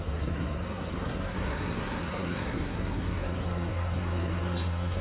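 Loud, steady low drone of aircraft machinery on an airport apron, with a thin whine that fades out about halfway through and a light click near the end.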